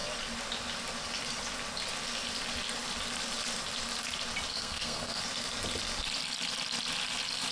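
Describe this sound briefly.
Slabs of tofu frying in hot oil in a nonstick pan, sizzling and crackling steadily.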